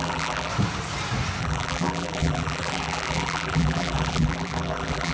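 Radio-controlled 4x4 off-road cars running on an indoor carpet track: a steady whirring hiss from the cars, broken by about five sharp knocks as the cars hit the track and jumps.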